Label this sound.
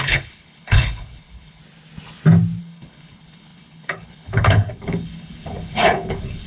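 sawmill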